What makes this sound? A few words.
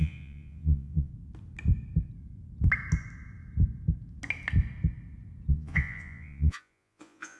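heartbeat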